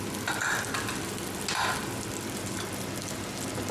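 Spatula stirring hot biryani masala in an open aluminium pressure cooker, the masala sizzling steadily, with two sharp knocks of the spatula against the pot in the first two seconds.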